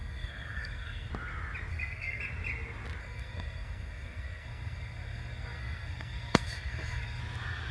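Birds chirping and calling over a steady low rumble, with a single sharp click about six seconds in. In the second half a faint whine rises slowly in pitch as the 700-size RC helicopter's electric motor begins spooling up the rotor.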